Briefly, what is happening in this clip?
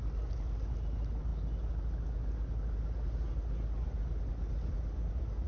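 Loud, steady rumble of wind buffeting the microphone over open water, mixed with the running engine of a wooden abra water taxi.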